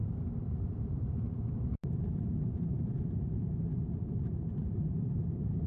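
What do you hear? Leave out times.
Steady low rumble and rushing of a jet airliner's cabin in flight: engine and airflow noise heard from a passenger seat.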